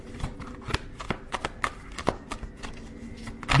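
A tarot deck being shuffled by hand: a string of quick, irregular card clicks and flutters.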